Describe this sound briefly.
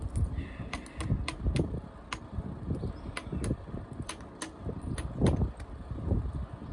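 Stone knapping.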